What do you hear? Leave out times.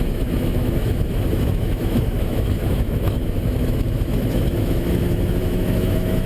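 Turbocharged Mazda Miata's four-cylinder engine running hard on track, heard from inside the cabin over wind and road noise. The engine note climbs slowly through long pulls.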